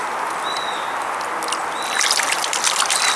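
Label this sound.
bird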